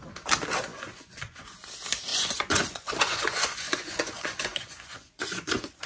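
Paper banknotes being handled, flicked and shuffled through by hand: a run of faint, irregular rustles and crinkles.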